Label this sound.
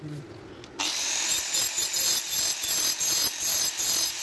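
angle grinder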